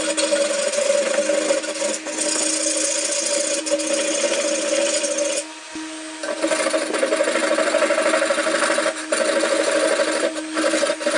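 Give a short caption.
Hand file rasping in quick, continuous strokes along the edge of a steel katana blade held in a vise, shaping the blade by hand. The strokes stop briefly a few times.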